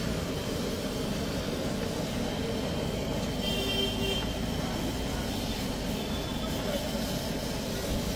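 Onions and vegetables sizzling on a large hot flat griddle as a spatula scrapes and turns them: a steady hiss and rumble.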